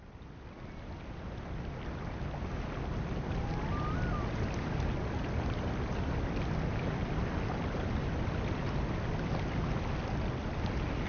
Soundscapes > Nature
life on the shoreline of the bay 2 - 12.25
An estuary soundscape. There is one loud bird close to the mic in the middle of the recording.
beach, birds, estuary, field-recording